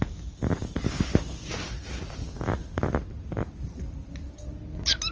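Handling noise from a handheld camera: scattered clicks and rustles over a low rumble. Brief high-pitched chirping a little after four and a half seconds in.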